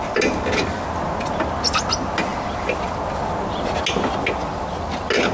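Scattered clicks and knocks of a clip remover tool prying at a small plastic retaining clip, about ten separate taps with the loudest about five seconds in.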